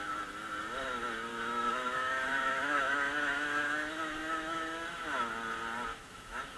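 Motorcycle engine running under the rider on a dirt track, its revs rising and falling several times, holding high through the middle and dropping off about five seconds in as the throttle closes.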